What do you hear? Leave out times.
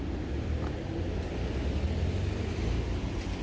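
Outdoor town street ambience: a steady low rumble that swells a little over time, with no clear single event.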